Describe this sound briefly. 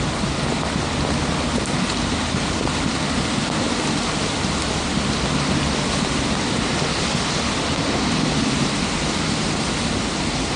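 Steady rain falling.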